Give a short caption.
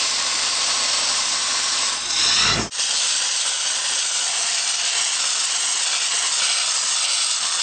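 Dry-ice (CO2) blasting gun spraying a steady, loud hiss of compressed air and ice.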